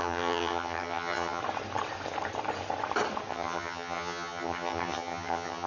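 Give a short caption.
Thick dried-fish curry boiling in an open aluminium pot, with a steady bubbling and many small pops.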